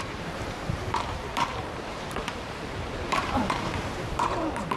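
Beach racket paddles hitting a small rubber ball in a rally: about ten sharp knocks at uneven intervals, some coming in quick pairs.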